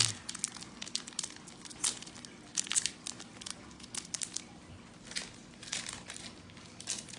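Foil wrapper of a Pokémon TCG booster pack crinkling and tearing as it is worked open by hand, in irregular sharp crackles; the pack is a bit hard to open.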